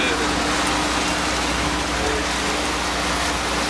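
Sportfishing boat's engines running steadily underway, a constant drone with a steady hum, over wind and water noise.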